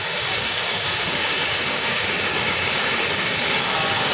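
Freight train's hopper wagons rolling along the track: a steady, dense rush of wheel-on-rail noise, heard close to the wheels from the side of a moving wagon.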